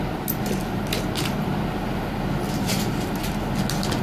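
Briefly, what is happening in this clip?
Metal jewellery pieces clinking lightly as they are handled.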